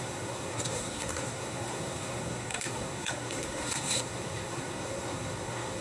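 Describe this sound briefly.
Hands handling paper craft pieces and small tools on a tabletop: faint handling noises.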